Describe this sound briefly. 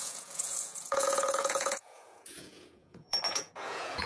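Hard items being handled and set down.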